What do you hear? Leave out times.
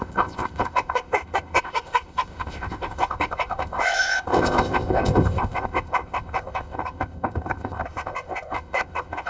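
A flock of chickens clucking continuously in short, repeated calls.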